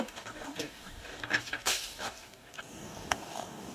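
Irregular clicks, knocks and light clatter of things being handled. A faint steady high hiss or whine sets in about three seconds in.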